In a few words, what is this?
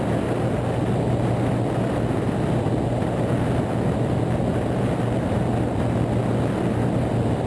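ultralight aircraft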